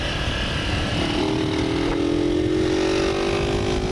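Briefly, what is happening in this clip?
Motorcycle engine running as the bike rides along, with wind and road rumble on the microphone.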